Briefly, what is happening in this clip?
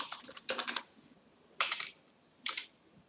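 Computer keyboard typing, faint.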